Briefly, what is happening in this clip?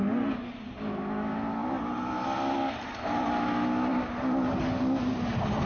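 Ford Escort rally car engine revving hard, its pitch climbing and falling again and again as the driver shifts and lifts, with the tyres skidding as the car slides.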